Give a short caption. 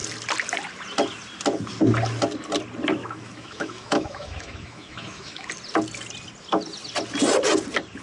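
A canoe being paddled on calm water: quiet paddle strokes.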